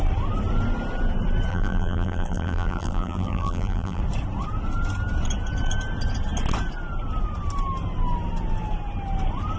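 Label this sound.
police siren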